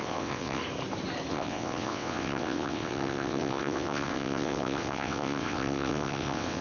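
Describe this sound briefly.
Patin fish curry simmering in an aluminium pot, bubbling with many small, irregular pops and plops.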